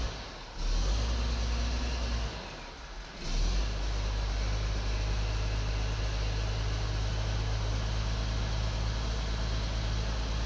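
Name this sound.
tractor engine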